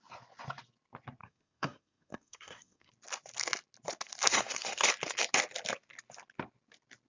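Trading-card pack wrapper being torn open and crinkled by hand, with scattered crackles at first and a dense run of crinkling about three to six seconds in.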